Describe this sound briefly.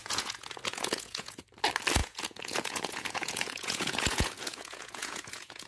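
Plastic wrap and tape being pulled and crumpled off a new camshaft.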